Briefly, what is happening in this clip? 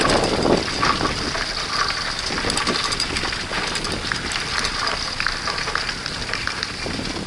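Handbike rolling over cobblestones, its frame and cables rattling and clattering without a break.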